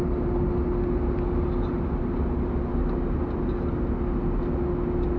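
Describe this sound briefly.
Truck engine and road noise while driving at a steady speed: a constant low rumble with a steady droning hum.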